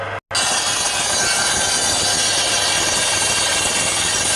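Circular saw bench blade ripping lengthwise through a palm log: a loud, steady hiss-and-whine of the blade cutting wood that starts about half a second in and holds until the cut eases off near the end. Before the cut the blade spins free with a low hum.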